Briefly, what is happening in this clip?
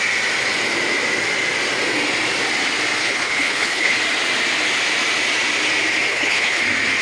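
A car wash's high-pressure wand spraying water onto a car's roof and glass: a steady, loud hiss with a high tone that wavers slightly in pitch.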